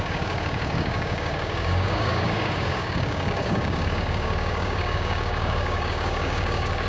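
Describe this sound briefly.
Dodge Ram 3500 pickup's engine idling.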